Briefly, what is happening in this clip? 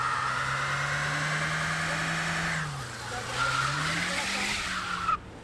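A car pulling away with its tyres squealing. There is one long rising squeal.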